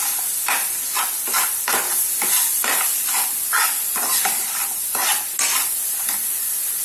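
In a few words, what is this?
stirring spoon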